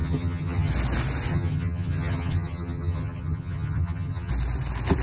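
Clear plastic bag crinkling and rustling as it is untied and opened and a hand reaches inside.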